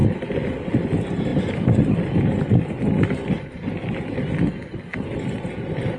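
Electric mountain bike rolling over a rough trail: irregular low thuds and rattles as it takes the bumps, with a couple of sharp clicks partway through.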